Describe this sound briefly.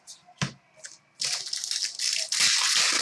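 A foil trading-card pack being torn open and its wrapper crinkled.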